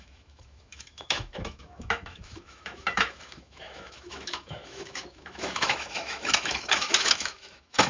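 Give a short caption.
Hand tools and loose metal parts clicking and rattling while a moped's handlebar and front fork are taken apart.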